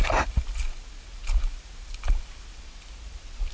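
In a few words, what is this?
footsteps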